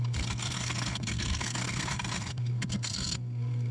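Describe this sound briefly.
Wood lathe motor humming steadily while a turning tool cuts a spinning acacia crotch bowl blank. The cutting noise is rough and keeps breaking off as the tool meets the still out-of-round blank.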